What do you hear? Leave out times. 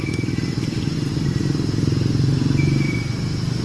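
Forest ambience.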